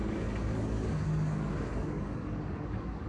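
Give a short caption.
Street traffic.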